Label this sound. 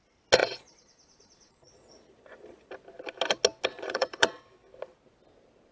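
gunshot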